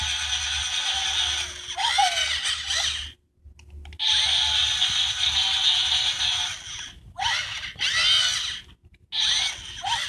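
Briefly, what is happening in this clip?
Small electric motor and plastic gears of a battery-powered toy scooter whirring.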